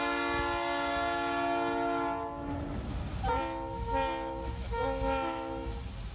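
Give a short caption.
Diesel freight locomotive multi-chime air horns, several in turn.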